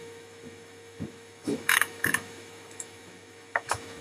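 A few short, sharp computer mouse clicks, a cluster a little before halfway and two more near the end, over a faint steady hum.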